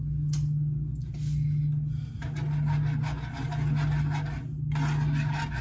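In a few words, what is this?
kitchen scraping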